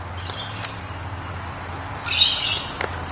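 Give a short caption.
Birds calling in two short bursts of high, chirpy squawks, with a brief falling whistle between them.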